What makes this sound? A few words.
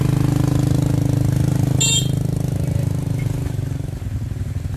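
motorcycle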